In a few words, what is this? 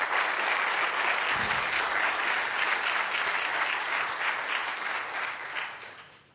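audience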